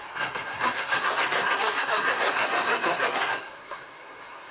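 A hand tool worked in quick back-and-forth strokes against the edge of a cast acrylic sheet, giving a rapid, even rasping that stops about three and a half seconds in.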